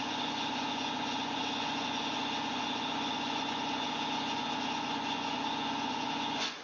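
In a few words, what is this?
machine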